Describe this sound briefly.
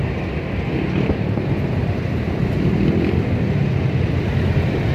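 Steady traffic and engine noise heard from a vehicle moving through city traffic, with a low steady engine hum underneath.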